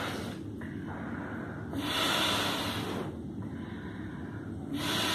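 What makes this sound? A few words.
air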